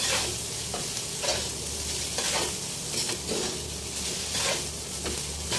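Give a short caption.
Pineapple and egg fried rice sizzling in a steel wok while a metal spatula stirs and turns it.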